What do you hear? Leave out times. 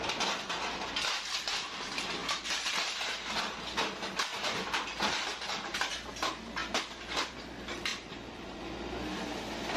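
Yanmar mini excavator's diesel engine running as its bucket tears down a wooden shed: a steady low engine hum.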